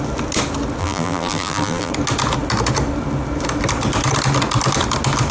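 Keys of a computer keyboard being typed, entering a password: a single key click just under half a second in, then short runs of quick keystrokes, quickest and densest over the last two seconds.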